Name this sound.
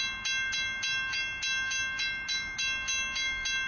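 crossing bell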